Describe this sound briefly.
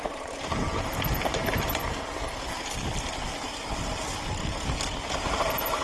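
Mountain bike riding down a dirt singletrack, heard from a helmet-mounted camera: wind rumbling on the microphone and tyre noise on the dirt, with scattered knocks from the bike over bumps.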